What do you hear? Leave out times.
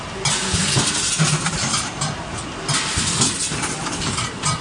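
Vertical form-fill-seal packing machine running through its bagging cycle.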